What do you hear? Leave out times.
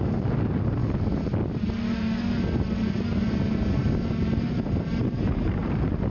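Multirotor drone's electric motors and propellers running, a steady hum whose pitch shifts up and down as the motors change speed, with some wind noise on the microphone.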